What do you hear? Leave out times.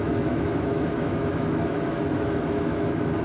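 Steady hiss and hum of lidded pots cooking on the stove burners, with three light clicks spread through.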